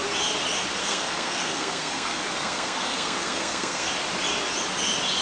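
Steady rush of running water, with small birds giving a scattering of short, high chirps over it.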